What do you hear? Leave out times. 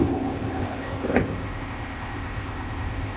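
Interior of a U-Bahn/light-rail car running on the tracks.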